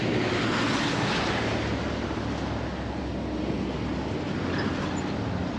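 Road traffic crossing a low concrete road bridge: a steady rumble, with one vehicle passing loudest about a second in.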